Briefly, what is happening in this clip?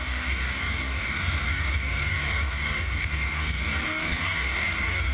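Racing go-kart engine recorded onboard at full race pace, its pitch rising and falling repeatedly as the revs climb and drop through the laps.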